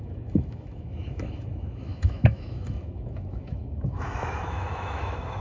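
A person's breathing in an ice bath: a long, noisy breath out starting about four seconds in, over a steady low rumble, with a few short knocks earlier on.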